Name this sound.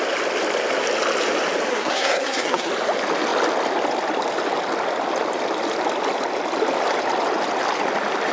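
river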